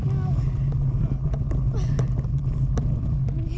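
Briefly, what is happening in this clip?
Steady loud rumble of wind and vibration on a bike-mounted camera while riding over a bumpy dirt track.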